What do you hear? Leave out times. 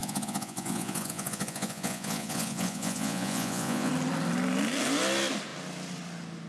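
Asphalt modified race car's engine running as it is driven around.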